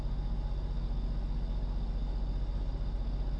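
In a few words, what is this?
boat engine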